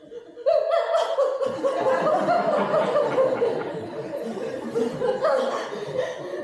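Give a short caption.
Theatre audience laughing: scattered chuckles.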